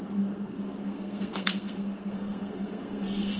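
A steady low hum, with one light click about halfway through. Near the end comes a scratchy hiss as a marker is drawn along a straight-edge level across bare sheet steel.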